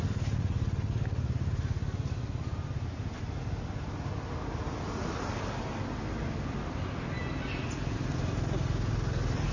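Low, steady hum of a motor vehicle engine running, swelling about half a second in and again near the end.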